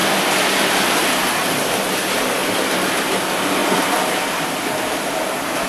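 OO-gauge model steam train running along its track, giving a steady rushing hiss with a faint hum underneath.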